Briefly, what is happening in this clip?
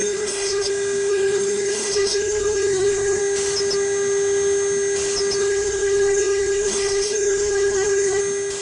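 2.2 kW spindle of a homemade CNC router running steadily with a high whine while its bit mills copper-clad PCB board.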